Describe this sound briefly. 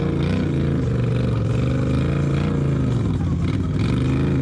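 ATV engine running hard under load in deep mud, its pitch rising and falling with the throttle.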